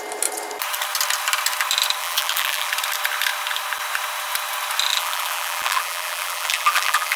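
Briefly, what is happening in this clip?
Scattered clicks, clinks and knocks of hand tools and metal and plastic parts being handled while a small engine's carburetor and air cleaner housing are fitted.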